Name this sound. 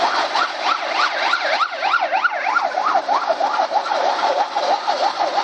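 siren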